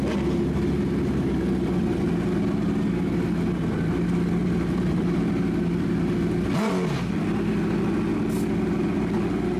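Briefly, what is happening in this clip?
Engines of two drag-racing motorcycles running steadily at idle on the starting line, waiting to launch.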